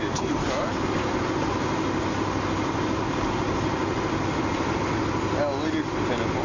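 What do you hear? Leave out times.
Steady road and engine noise heard from inside a car's cabin as it moves through traffic.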